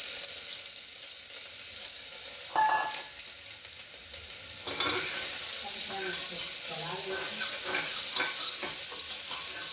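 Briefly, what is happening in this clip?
Chopped onions sizzling in hot oil in an open pressure cooker, stirred with a spatula that scrapes and clicks against the pot.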